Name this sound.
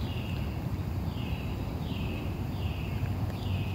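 animal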